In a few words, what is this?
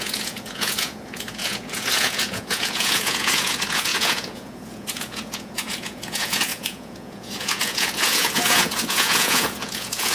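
plastic bag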